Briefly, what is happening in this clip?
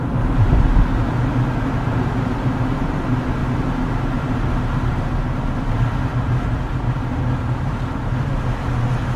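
Steady road and engine rumble of a car driving on a highway, heard from inside the cabin.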